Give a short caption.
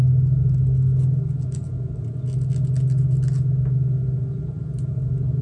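A steady low machine-like hum that swells and fades slowly.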